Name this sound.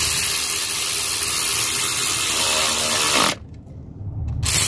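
electric ratchet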